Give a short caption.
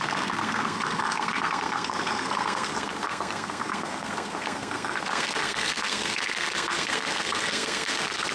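Spice-coated chicken pieces deep-frying in hot oil in a wok until crisp and golden brown: a steady crackling sizzle full of small pops.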